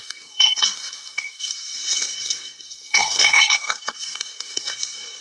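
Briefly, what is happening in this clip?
Old glass bottles clinking against one another in a wicker basket.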